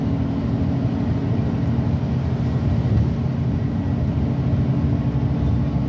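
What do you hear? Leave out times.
Scania N230UB OmniCity bus's five-cylinder diesel engine running steadily at speed, with road and tyre noise, heard from inside the passenger cabin.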